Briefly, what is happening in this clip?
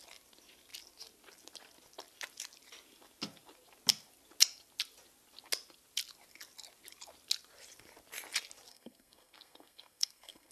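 Close-miked wet chewing and mouth clicks of a person eating soft fufu with egusi soup by hand.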